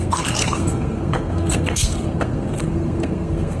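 Close-microphone hair handling: scattered soft crackles and clicks of hair being touched and worked, with one sharper, louder crackle about two seconds in, over a low steady hum.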